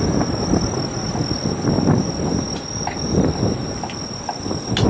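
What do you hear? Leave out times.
Insects trilling in a steady, high-pitched drone, with scattered irregular knocks and thumps.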